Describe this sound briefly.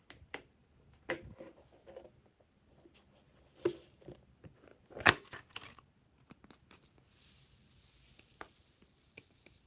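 Hands handling plastic containers and packaging while tipping foam beads onto trays of slime: irregular rustling and crinkling with scattered sharp clicks.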